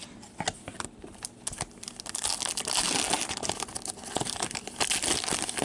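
Foil wrapper of a hockey card pack crinkling in gloved hands and being torn open. Scattered crackles at first, then a dense, steady crinkling and tearing over the last few seconds.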